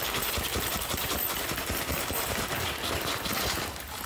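Small plastic beads and glitter pouring out of a handbag into a glass dish of slime: a dense, rapid rattle of tiny clicks that thins out near the end.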